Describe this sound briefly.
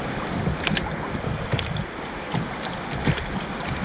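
Wind buffeting the microphone over water lapping against a kayak, with scattered small clicks and knocks throughout.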